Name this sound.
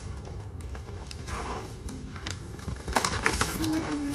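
plastic toys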